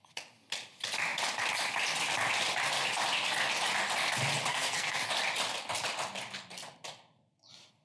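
Audience applauding. It starts about half a second in, runs as dense, steady clapping, and fades out about a second before the end.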